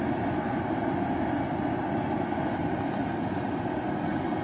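Steady rushing of a high-pressure gas burner firing under a large aluminium cooking pot.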